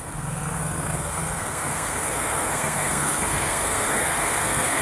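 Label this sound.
pouring water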